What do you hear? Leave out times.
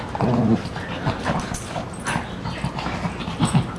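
A Maltese-poodle mix and a Shih-Tzu-Pekingese mix play-wrestling on a cushioned dog bed: irregular scuffling, rustling and clicking throughout, with a few brief growls and whimpers.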